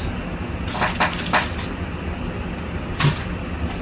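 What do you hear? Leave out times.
Foil wrapper of a 2020 Panini Obsidian football card pack crinkling and tearing as it is opened by hand.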